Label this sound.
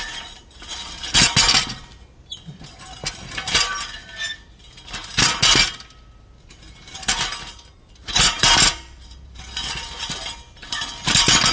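metal clinking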